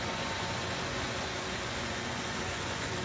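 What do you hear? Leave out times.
Circular knitting machine running.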